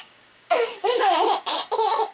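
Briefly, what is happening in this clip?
Seven-month-old baby laughing in a run of short, repeated bursts of giggles.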